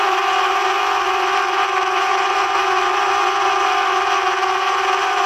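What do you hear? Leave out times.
Quadcopter drone's propellers and motors whining steadily in flight, several pitches held together.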